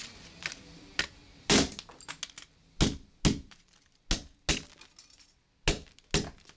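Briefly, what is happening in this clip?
Hammer blows smashing a clear plastic audio cassette on a table: about seven sharp cracks, mostly in pairs, with small clicks and rattles of broken plastic between them.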